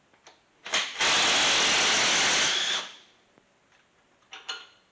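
Cordless impact driver hammering on a bolt for about two seconds, running it out during engine teardown, followed by a few light metallic clinks.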